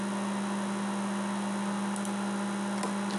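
Steady low electrical hum over faint hiss from the recording chain, with a few faint clicks in the second half.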